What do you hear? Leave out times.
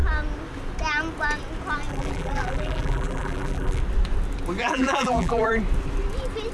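Indistinct voices, some wavering and high-pitched.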